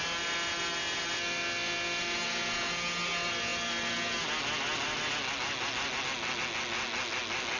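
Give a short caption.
Small two-stroke model airplane engine screaming at high revs with its propeller spinning. It cuts in abruptly.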